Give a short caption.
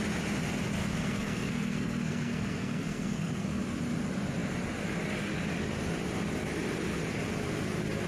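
Steady road traffic, with cars and motorcycles running past and a low engine hum that rises and falls.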